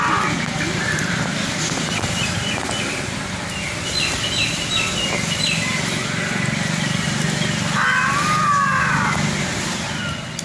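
Birds calling, in two short bursts: one right at the start and another about seven and a half seconds in, with faint chirps between. Beneath them runs a steady low hum with a few faint clicks, and everything fades out near the end.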